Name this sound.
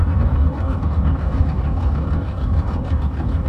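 boat motor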